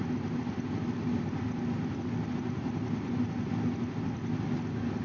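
Steady low mechanical hum with a constant drone and a rumble underneath, unchanging throughout.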